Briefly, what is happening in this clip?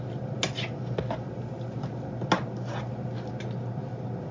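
Black plastic spatula scraping and tapping in a nonstick frying pan of beef and onions as the meat is cut up with its edge.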